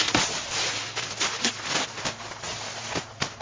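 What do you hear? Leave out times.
Sharp clicks, snaps and knocks of a folding camp cot's metal legs being fitted and locked into its frame, with rustling of the cot's fabric. A stretch of rustling bedding follows.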